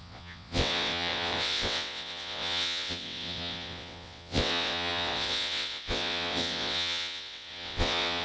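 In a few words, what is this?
firework cake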